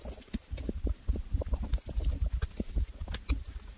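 Typing on a laptop keyboard: a quick, irregular run of key taps, with brief pauses between bursts.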